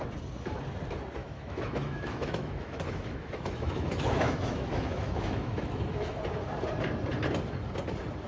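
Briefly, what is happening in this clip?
Empty log wagons of a freight train rolling past, wheels clicking and clattering over rail joints and points over a steady rumble.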